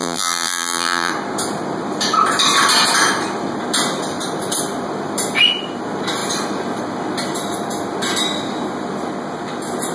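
Timneh African grey parrot making a scattered run of short clicks, chirps and soft chatter, with a brief whistled note about five seconds in.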